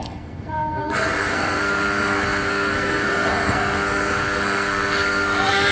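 A steady held tone of several pitches sounding together, starting suddenly about half a second in and cutting off abruptly at the end, with faint children's voices underneath.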